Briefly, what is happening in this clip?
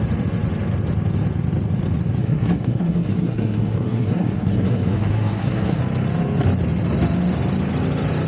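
Harley-Davidson Heritage Softail's V-twin running at road speed under heavy wind and road rush.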